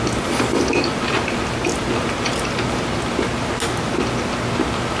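A person chewing a mouthful of soft buttermilk biscuit, faint, with scattered small wet mouth clicks.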